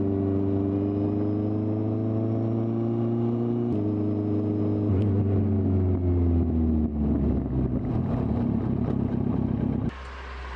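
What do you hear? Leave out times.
2015 Kawasaki Z800's inline-four engine running steadily under way, its note shifting in pitch a few times.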